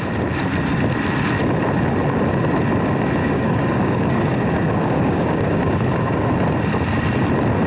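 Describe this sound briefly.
Steady wind rush on the microphone of a Benelli TRK 502X motorcycle riding at highway speed in the rain.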